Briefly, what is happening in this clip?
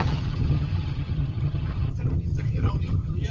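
Echoing tail of a heavy gun firing.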